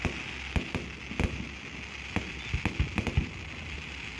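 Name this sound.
fireworks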